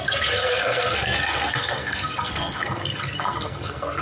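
Liquid being poured into a cooking pot: a splashing pour that starts abruptly and tapers off after about three seconds.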